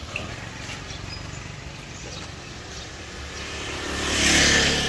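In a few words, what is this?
motor vehicle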